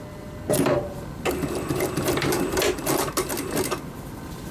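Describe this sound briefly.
Industrial sewing machine: two single sharp clicks.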